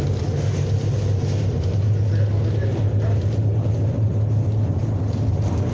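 Miami Metromover rubber-tyred people-mover car running along its elevated concrete guideway, heard from inside the car: a loud, steady low rumble of tyres and drive that holds even throughout.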